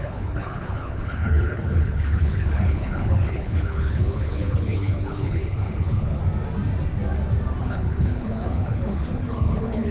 新崛江商圈, Kaohsiung City - Shopping district
Walking through the shopping district